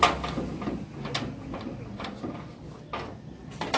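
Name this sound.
metal roof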